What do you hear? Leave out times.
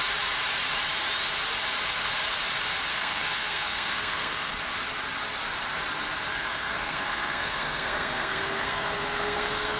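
General Electric F110 afterburning turbofan starting up on a test stand.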